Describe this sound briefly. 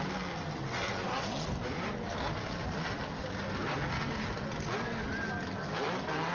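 Several banger racing cars' engines revving up and easing off again and again as they drive on a loose shale track, with short knocks and clatters among them.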